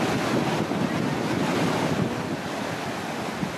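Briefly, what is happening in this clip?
Ocean surf washing in over lava rocks and a black sand shore.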